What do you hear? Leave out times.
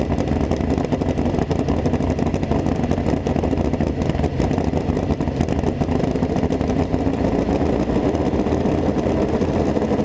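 Modified mini pulling tractor's engine idling unevenly through its open exhaust stacks.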